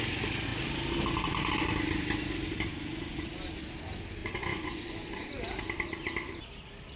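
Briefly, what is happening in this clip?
A motorcycle passing along the street.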